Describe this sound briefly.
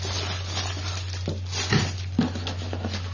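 Cardboard box and plastic wrapping being handled: the long box opened and plastic-wrapped bow parts slid out.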